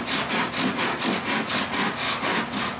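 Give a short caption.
Hand saw crosscutting a birch board in quick, steady back-and-forth strokes.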